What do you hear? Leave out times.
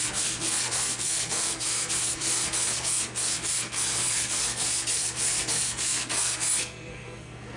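Hand sanding of a 1974½ MGB's dog leg body panel with a sandpaper-wrapped block.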